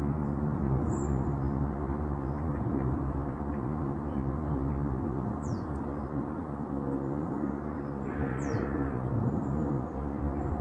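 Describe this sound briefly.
Outdoor garden ambience: a steady low rumble that slowly fades.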